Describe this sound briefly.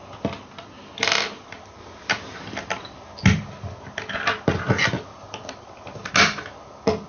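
Plastic K'nex rods and connectors clicking and snapping as they are pushed together by hand: irregular sharp clicks, a dozen or so scattered through, some louder than others.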